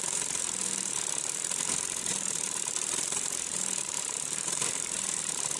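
Small double-acting oscillating-cylinder model steam engine running steadily with a rapid, even exhaust beat, over a steady high hiss.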